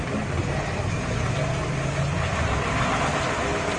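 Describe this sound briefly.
First-generation Ford Mustang coupe's engine running at low revs as the car rolls slowly by, a steady low engine note.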